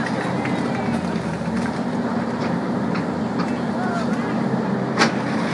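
Caterpillar 320B hydraulic excavator's diesel engine running steadily as its bucket tears into a stucco building wall, with scattered cracking of the breaking wall and one sharp, loud crack about four and a half seconds in.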